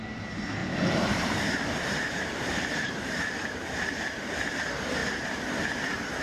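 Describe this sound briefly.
An ICE high-speed train passing through at speed.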